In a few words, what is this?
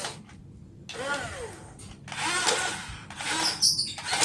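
RC excavator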